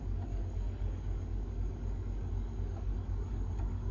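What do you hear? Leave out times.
D51 class steam locomotive standing with a steady low rumble.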